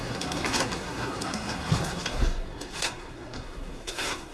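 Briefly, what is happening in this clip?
Scattered computer mouse clicks and key taps over a steady low room hum.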